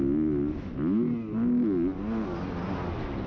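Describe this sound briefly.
Motocross dirt bike engine under hard riding, revving up and falling back again and again as the throttle is opened and closed.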